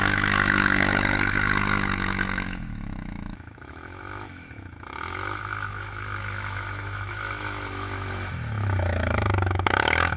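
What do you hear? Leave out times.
ATV engines revving up and easing off as quads churn through mud and water, with splashing and clatter.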